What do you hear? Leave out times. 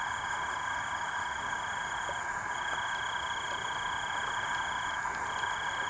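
Night chorus of calling insects and frogs from the marsh.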